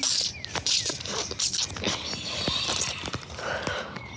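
Crunching and rustling close to the microphone, footsteps on dry grass with clothing and handling noise, loudest in the first two seconds and then quieter.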